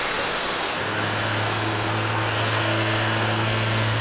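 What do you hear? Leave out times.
Jet airliner engines running through landings on a wet runway: a steady, unbroken rush of noise.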